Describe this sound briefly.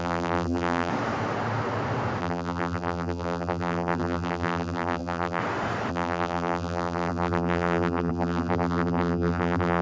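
McDonnell Douglas MD-11 freighter climbing out after takeoff.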